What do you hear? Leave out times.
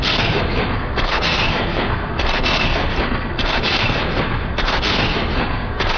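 M2 Browning .50-calibre heavy machine gun firing one long continuous burst, the shots running together into a loud, unbroken sound.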